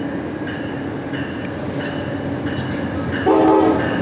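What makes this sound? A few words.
passenger train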